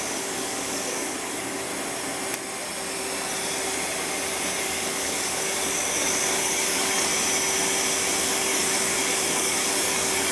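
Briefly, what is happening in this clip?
Hardinge Quest 8/51 CNC turning center running under power: a steady whine and rush with one strong constant tone.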